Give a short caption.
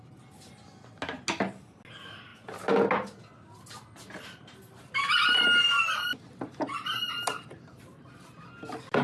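Scattered sharp knocks of wooden frame pieces being handled and fitted together on a workbench.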